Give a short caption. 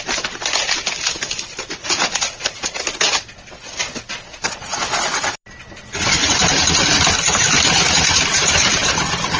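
Kitchen handling sounds: a run of sharp knocks and taps from dishes and utensils.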